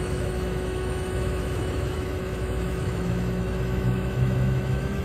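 Electric mixer running steadily and faintly, its beaters whipping egg whites and sugar into a foam.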